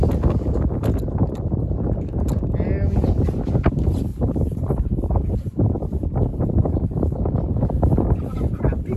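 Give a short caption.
Strong wind buffeting the microphone: a loud, gusting rumble.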